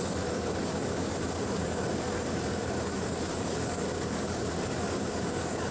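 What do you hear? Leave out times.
Mustard thresher machine running steadily while threshing dry mustard plants, a loud continuous engine-and-drum drone.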